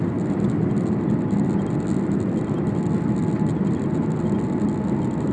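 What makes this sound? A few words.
jet airliner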